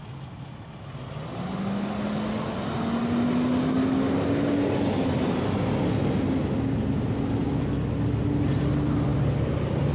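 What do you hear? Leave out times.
Road traffic.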